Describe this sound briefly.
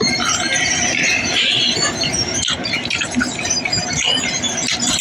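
A person chewing chicken nuggets close to the microphone: irregular wet mouth clicks and smacks.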